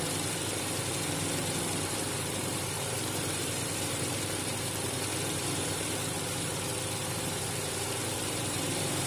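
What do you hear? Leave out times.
Sewing machine running steadily at speed, its motor humming and its needle stitching in a rapid, even rhythm as it sews an outline around an embroidered patch through fabric held in a hoop.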